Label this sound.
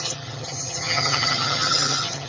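belt sander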